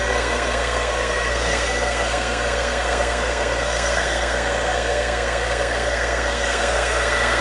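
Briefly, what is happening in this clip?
Handheld hot-air gun running steadily: a constant rush of blown air with a thin, high whine, warming vinyl wrap so it will stretch over a curved panel.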